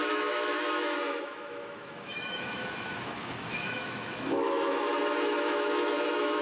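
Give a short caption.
Black River and Western steam locomotive No. 60, a 2-6-0, blowing its steam whistle for the grade crossing: three long blasts.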